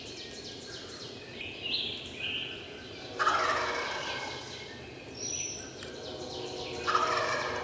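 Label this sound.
wild turkey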